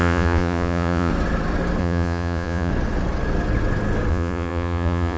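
Diesel engine of a Renault box-body fire truck running low and steady as the truck rolls slowly past at close range.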